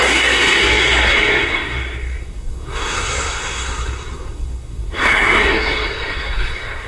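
A woman breathing slowly and audibly while holding a deep stretch: a long breath out at the start, a fainter breath in, then another long breath out just past the middle, with a soft bump near the end.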